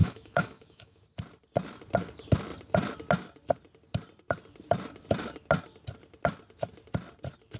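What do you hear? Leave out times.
Wooden pestle pounding garlic and chilies in a wooden mortar.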